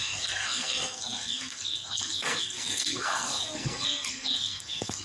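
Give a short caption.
Small birds chirping over and over in the background, quick short chirps repeating throughout. A few sharp taps cut in.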